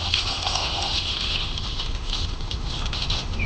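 Fertilizer-mixed water pouring in a steady stream from a watering can's spout into the fill hole of a self-watering pot's reservoir, splashing into the water already inside.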